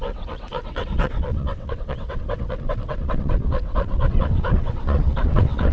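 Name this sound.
dog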